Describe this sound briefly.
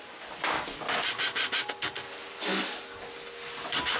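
Brush strokes through a short-legged terrier's coat: quick, scratchy strokes in short runs of several, with pauses between them.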